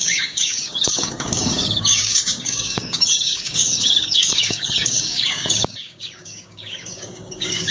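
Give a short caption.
Caged lovebirds chattering: a dense, continuous stream of rapid high-pitched chirps.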